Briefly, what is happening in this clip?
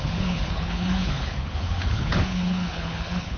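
A vehicle engine running, its pitch slowly rising and falling, over a steady low rumble.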